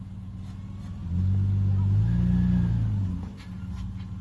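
Off-road SUV engine pulling under load as the vehicle crawls up a steep rock ledge. The throttle comes on about a second in and eases off again near three and a half seconds.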